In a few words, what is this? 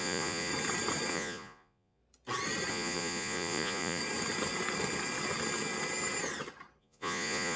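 food processor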